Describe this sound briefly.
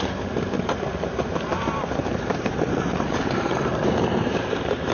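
Skateboard wheels rolling on rough concrete with a steady rumble, broken by frequent sharp clacks of the board.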